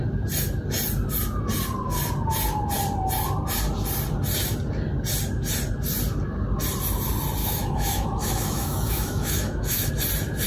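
Rhythmic short hissed exhalations, about two to three a second: a breath-support exercise in which quick pulses of the abdominal muscles push out each puff of air. A faint tone glides slowly up and down behind them.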